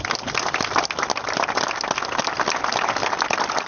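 A crowd clapping and applauding, many hands at once in a dense, steady patter that dies away at the end.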